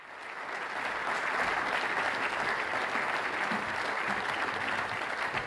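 Audience applauding: a dense, steady clatter of many hands clapping that swells over the first second.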